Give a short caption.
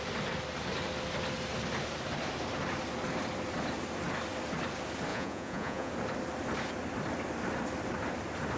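Alluvial gold concentrating equipment running: a steady rush of water and gravel slurry through the machine over a constant mechanical hum.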